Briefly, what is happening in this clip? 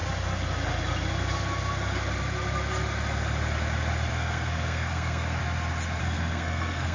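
Tractor engine running with a steady low drone as it drives a boom sprayer through the crop while spraying.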